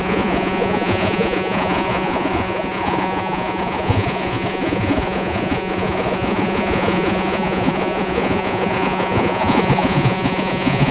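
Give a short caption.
YFB-DY300 valve test bench's pumps running steadily, a loud even machine drone.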